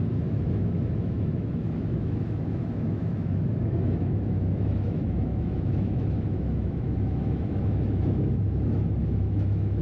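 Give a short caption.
A ferry's diesel engine running with a steady low rumble under way, under a hiss of water rushing past the hull and wind.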